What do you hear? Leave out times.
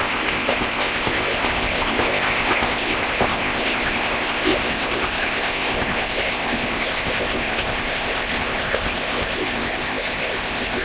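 Steady rain falling on the open water of a flooded lake, a dense, even patter of drops.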